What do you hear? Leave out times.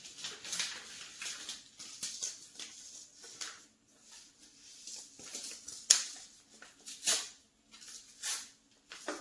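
Irregular handling noises: rustles, crinkles and light taps of plastic milk-jug planters and paper seed packets being handled while seeds are sown. A faint steady hum runs underneath.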